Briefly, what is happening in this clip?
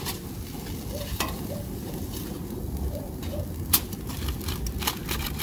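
Metal tongs clicking and scraping on aluminium foil as charred tomatillos, tomatoes and serrano peppers are picked up and dropped into a plastic blender jar, with foil crinkling in between.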